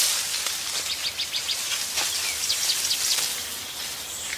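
Rainforest ambience: a steady high hiss with quick runs of short, high chirps from small animals, several in a row each time, and a single short sharp click about two seconds in.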